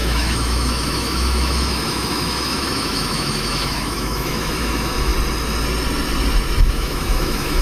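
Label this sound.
butane torch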